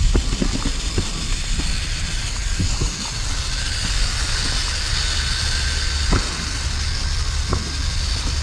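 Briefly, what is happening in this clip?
Axial Capra RC crawler's electric motor and geared drivetrain whining faintly as it crawls over gravel and grass, with scattered clicks of tyres on stones.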